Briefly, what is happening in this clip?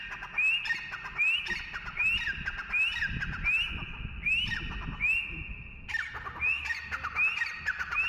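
Grey francolin (teetar) calling.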